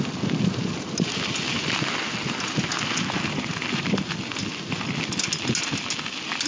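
Bicycle tyres rolling fast over a gravel road: a steady crunching rush with scattered sharp ticks of small stones, one louder tick near the end.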